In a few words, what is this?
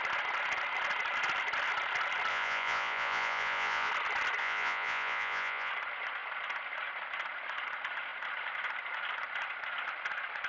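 diesel engine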